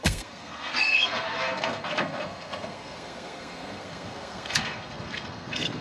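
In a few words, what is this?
control panel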